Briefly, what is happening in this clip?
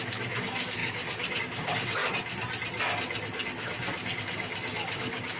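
Chili chicken gravy at a rolling boil in an aluminium pot on a gas stove.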